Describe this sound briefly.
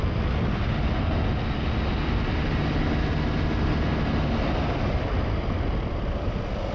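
Car driving along at road speed.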